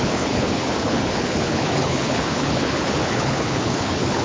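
A mountain stream in flood, its water rushing and churning white over rocks in a steady, loud rush.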